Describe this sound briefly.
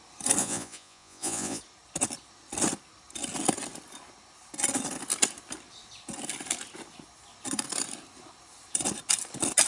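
A hand tool striking over and over.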